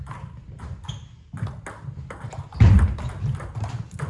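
Table tennis rally: the ball clicking off bats and table in quick succession, with one louder thud about three seconds in.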